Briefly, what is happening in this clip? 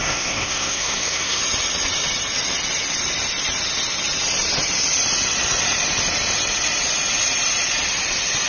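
CNC plasma cutting table's torch cutting metal plate: the plasma arc gives a steady, high-pitched hiss.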